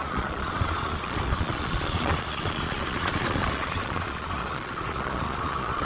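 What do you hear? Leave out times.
Motorcycle ridden at a steady cruising speed: engine running with wind rushing over the microphone, and a few brief sharper rushes of wind.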